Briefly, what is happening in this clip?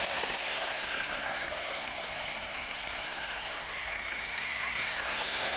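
Subotech RC car's electric motor and gears whining, the pitch rising and falling as the throttle is worked.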